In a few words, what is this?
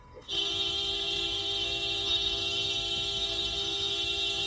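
car horn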